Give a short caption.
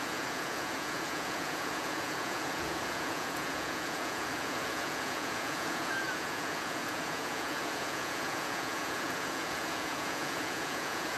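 Heavy rain falling steadily on trees and grass: an even, unbroken hiss.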